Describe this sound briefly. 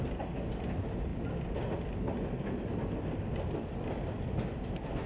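Diesel railcar running along the line, heard from inside the passenger cabin as a steady rumble of engine and wheels on the rails.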